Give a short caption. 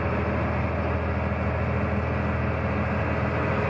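Sightseeing boat's engine droning steadily while underway, mixed with the rush of water and spray along the hull; the engine's low hum shifts pitch a few times.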